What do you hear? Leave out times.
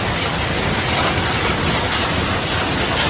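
Heavy rain and hail driven by strong, gusty wind.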